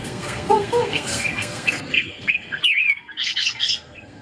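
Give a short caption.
Small birds chirping: a run of quick, short, high chirps and twitters over a steady background hiss.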